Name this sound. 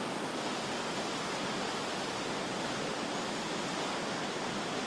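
river water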